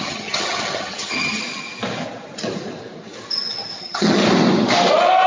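Badminton doubles rally with sharp racket strikes on the shuttlecock and brief high shoe squeaks on the court floor, echoing in a large hall. About three and a half seconds in, a sudden loud burst of spectators shouting and cheering comes in.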